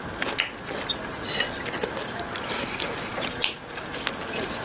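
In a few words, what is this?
chewing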